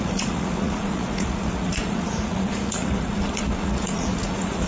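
Wet squishing of rice and fish curry being mixed by hand, with scattered sharp mouth clicks of chewing. A steady low hum runs underneath.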